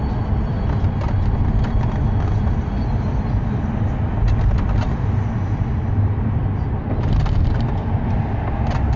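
Car driving through city streets heard from inside the cabin: a steady low rumble of engine and tyre noise, with a few short knocks or rattles. The loudest of these come a little past the middle.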